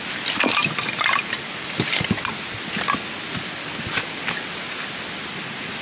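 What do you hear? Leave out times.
Firewood being split into kindling on a rock.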